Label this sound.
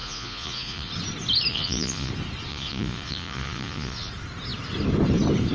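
bird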